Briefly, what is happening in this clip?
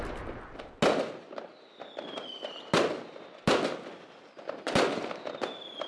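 Fireworks going off: an irregular string of sharp bangs and cracks, with several short falling whistles between them.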